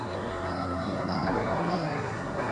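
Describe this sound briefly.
Railway line ambience.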